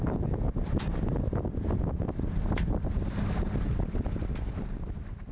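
Wind blowing hard across the microphone aboard a sailing yacht, a loud, uneven rush with constant buffeting.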